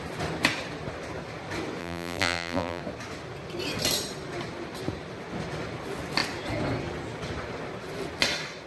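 Cleaver chopping a pumpkin into pieces on a cutting board: about half a dozen sharp knocks and clinks at irregular intervals.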